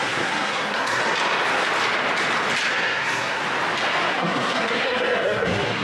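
Ice hockey play in a rink: scattered thuds and taps of sticks, puck and boards over a steady rink noise.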